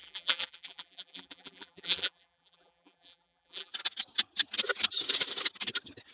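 500-yen coins clicking and clinking against each other and the wooden tabletop as they are slid along and stacked into a pile of ten. The clicks come in quick runs, with a pause of about a second and a half midway.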